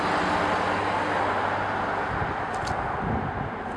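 Steady outdoor hiss and rumble with a low vehicle-engine hum that stops a little over two seconds in, followed by a few low thuds.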